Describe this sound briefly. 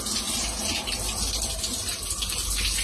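Garden hose spraying water onto a foam filter sponge from a fish tank pump filter, washing the trapped gunk out of it.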